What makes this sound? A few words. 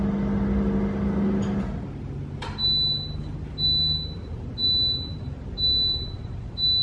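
appliance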